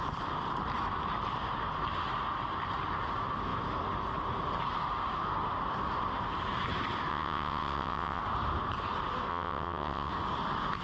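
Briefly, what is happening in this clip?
Steady rushing noise of an indoor ice rink during play, picked up by a GoPro mounted in the goal net, with a few faint knocks of sticks or skates on the ice.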